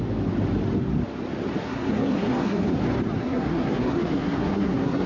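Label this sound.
car engine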